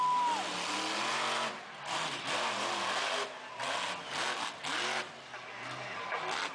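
Monster truck engine revving hard in repeated bursts, the throttle easing off briefly every second or two. A loud whistle sweeps up and holds for about a second at the start.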